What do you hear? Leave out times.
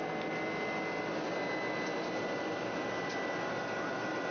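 Cabin noise of a Boeing 747-400 climbing, heard inside the cabin: the steady rush and drone of its GE jet engines.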